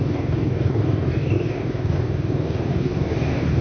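Motorcycle engine running at a steady speed, a low even hum with no revving.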